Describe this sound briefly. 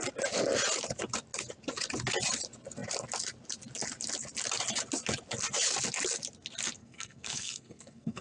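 Cardboard trading-card box and foil card-pack wrappers being handled, with irregular bursts of rustling, crinkling and tearing throughout.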